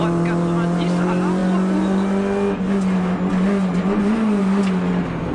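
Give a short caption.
Renault Clio RS rally car's four-cylinder engine at high revs, heard from inside the cabin.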